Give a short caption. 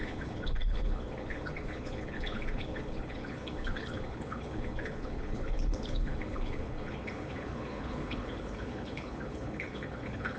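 Hand-drip coffee brewing: a thin stream of hot water from a gooseneck kettle pours onto ground coffee in a paper-filtered glass dripper while brewed coffee drips into the cup below. A few short low thumps sound over the steady dripping.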